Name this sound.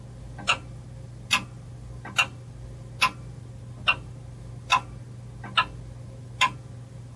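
ticking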